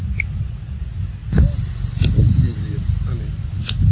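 Steady high-pitched insect drone over a low rumble, broken by three sharp clicks, the loudest about one and a half seconds in.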